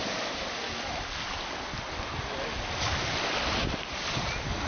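Small sea waves breaking and washing up on a sandy beach, with wind buffeting the microphone; the strongest gust comes about three and a half seconds in.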